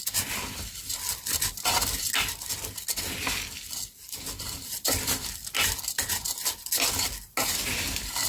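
A wooden spatula stirring soaked rice, beans and grains in the non-stick inner pot of an electric pressure cooker: a steady rustling scrape of grains, with a few sharp clicks through it.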